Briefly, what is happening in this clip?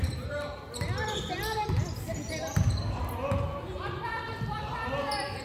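A basketball dribbled and bouncing on a hardwood gym floor, with players and spectators calling out over it, echoing in the gym.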